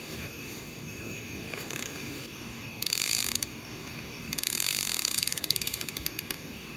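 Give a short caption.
Fishing reel clicking and ratcheting as it is handled.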